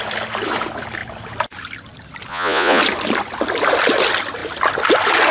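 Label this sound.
water splashing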